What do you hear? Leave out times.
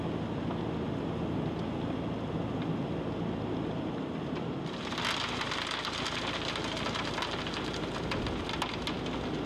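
Vibrafloor reclaimer emptying a hopper of crystal potash: a steady low machine hum under a continuous hiss and crackle of potash crystals pouring and sliding over steel.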